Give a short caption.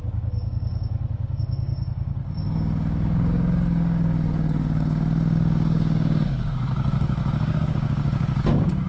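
The engine of a small machine is running while it is driven onto a trailer.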